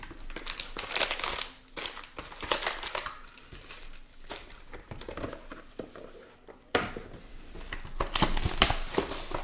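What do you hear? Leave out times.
Plastic shrink-wrap on trading-card boxes crinkling and tearing as it is cut with scissors and pulled off by hand, in irregular bursts of rustling, with cardboard boxes being handled.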